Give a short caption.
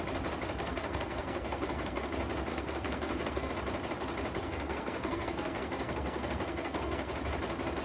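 CNY E900 computerised embroidery machine stitching a design: a fast, steady clatter of needle strokes with the hook and the hoop drive. It is running normally in a test stitch-out after repair of a machine that was dead and whose needle would not rise.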